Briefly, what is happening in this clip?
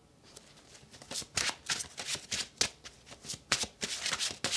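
A deck of tarot cards being shuffled by hand.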